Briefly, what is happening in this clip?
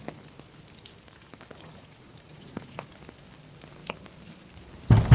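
Knocking on a wooden door.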